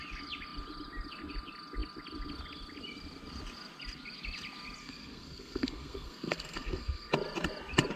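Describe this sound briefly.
Outdoor ambience of insects chirping over a low wind rumble.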